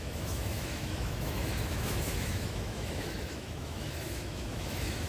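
Double-stack intermodal container train passing on the adjacent track: a steady rumble of wheels and well cars on the rails.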